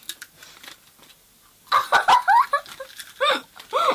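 A girl making short, high, giggly vocal sounds with her mouth full of a crisp: a quick run of them about two seconds in, then two more near the end. Faint crunching clicks of her chewing come before them.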